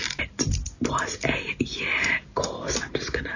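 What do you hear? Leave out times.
Long fingernails tapping and clicking rapidly on a hard plastic bottle, in quick irregular runs.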